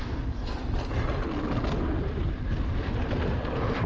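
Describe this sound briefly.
Mountain bike rolling fast down a dirt singletrack. Tyre noise on the dirt and wind on the camera microphone run throughout, with the bike rattling over bumps.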